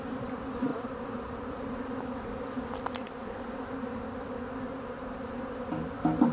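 Honeybee swarm buzzing as it flies around and settles onto a comb frame held up to catch it: a steady, dense hum.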